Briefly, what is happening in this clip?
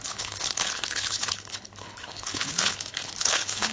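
Clear plastic packaging bag crinkling and rustling in a run of irregular crackles as an electrical switch is unwrapped by hand.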